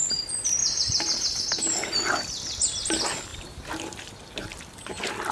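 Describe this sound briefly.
Small birds calling in rapid high trills, over wet stirring and scraping of a wooden spatula through chicken curry in a clay pot.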